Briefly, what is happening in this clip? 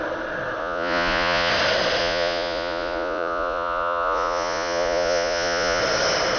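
Experimental film soundtrack of sustained drones under a breathy, hissing texture. The texture shifts a couple of times.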